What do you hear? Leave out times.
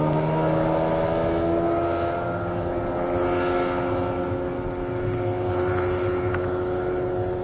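Suzuki DT 9.9 two-stroke outboard motor running at speed on an inflatable boat with a steady engine note.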